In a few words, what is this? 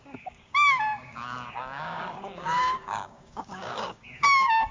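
goose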